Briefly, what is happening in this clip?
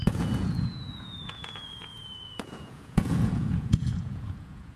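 Fireworks display.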